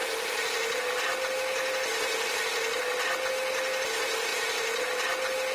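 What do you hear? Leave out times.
Taiwan Railways passenger train running noise.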